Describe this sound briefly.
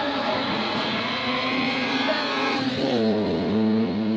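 Rallycross car engine revving hard.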